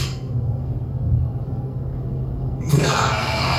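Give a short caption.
A man's heavy breathing during a yoga flow.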